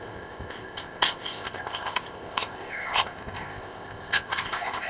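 Irregular sharp mechanical clicks, about six over five seconds, over a faint steady background.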